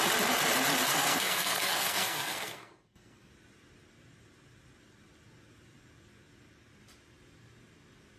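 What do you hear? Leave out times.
Countertop blender running, puréeing plantain chunks with water and spices.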